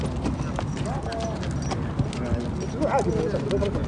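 A horse's hooves striking a sand arena as it moves under a rider, a series of soft irregular footfalls.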